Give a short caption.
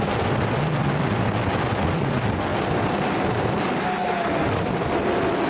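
RC model airplane's motor and propeller whining in flight, heard from the onboard camera.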